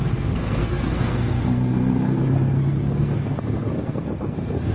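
Motor vehicle engine running amid street traffic noise. A deeper engine note swells about one and a half seconds in and fades again about two seconds later.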